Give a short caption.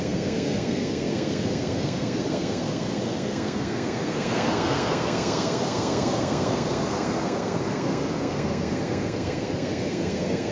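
Atlantic surf breaking on a sandy beach.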